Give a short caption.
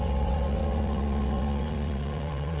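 A motor vehicle engine running steadily.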